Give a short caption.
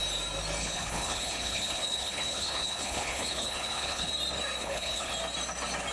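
Caterpillar D8 crawler tractor's diesel engine running steadily under heavy load as it pulls a deep plough through soil, with its steel tracks squealing and clanking.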